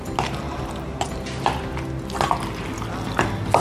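Metal spoon clinking and scraping against a stainless steel bowl while stirring raw chicken pieces in marinade, with about seven sharp, irregularly spaced clinks.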